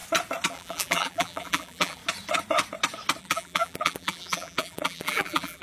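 Two men laughing uncontrollably in rapid, choppy bursts, about four or five a second.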